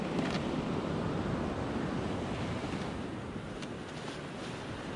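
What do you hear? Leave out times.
Ocean surf washing onto a sandy beach, a steady rush that swells and fades in slow surges, with some wind noise on the microphone.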